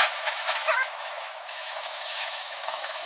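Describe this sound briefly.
Oxy-fuel cutting torch hissing steadily as it burns through thick steel plate, with a few brief dips and clicks along the cut.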